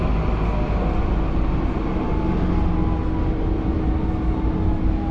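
Tram running on rails, heard from inside the car: a steady rumble, faint electric whines sliding down in pitch, and a steady hum that joins about a second in.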